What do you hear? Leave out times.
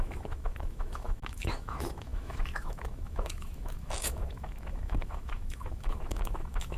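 Close-miked chewing and wet mouth sounds of a person eating rice and curry by hand, a steady run of small clicks and smacks.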